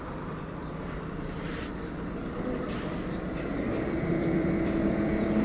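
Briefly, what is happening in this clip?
Ship's deck crane running as it lowers a bundle of steel rebar into the cargo hold.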